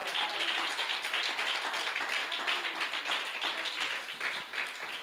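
Scattered, irregular hand-clapping from a church congregation, faint, thinning out near the end.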